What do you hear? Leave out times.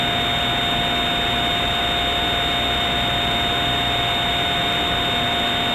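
Steady hiss with two constant tones, one middling and one high, unchanging throughout: playback noise from a blank stretch of videotape with no signal recorded.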